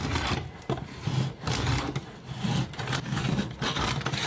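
Stuck, rusty sheet-metal part of a Coleman 502 camp stove being twisted and forced off by hand: continuous metal-on-metal scraping and grinding with scattered sharp clicks.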